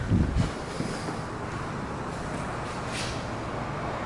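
A few low thuds about half a second in, then steady room noise with a faint hiss.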